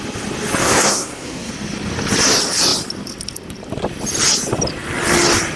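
Wind and road noise on a bicycle's handlebar action camera, sped up sixfold, coming in rushes that swell and fade about once a second.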